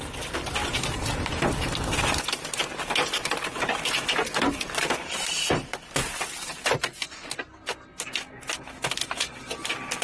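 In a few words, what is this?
impacts on car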